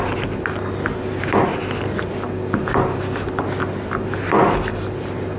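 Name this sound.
kitchen utensil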